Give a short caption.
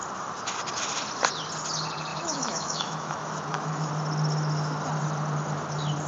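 Insects trilling in short bursts of fast, high ticking, several times.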